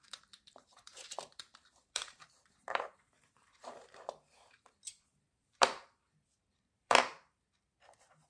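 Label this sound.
clock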